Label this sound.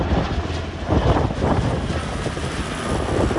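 turboprop aircraft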